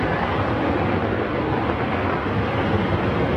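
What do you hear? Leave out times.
F-15E Strike Eagle's twin jet engines running in afterburner on the takeoff roll: loud, steady jet noise.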